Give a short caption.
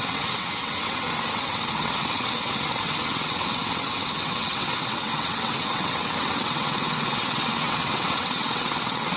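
Airbus H135 (EC135) air ambulance helicopter running on the ground: twin turbines and rotors at a loud, steady roar with a high turbine whine, spooled up before lift-off.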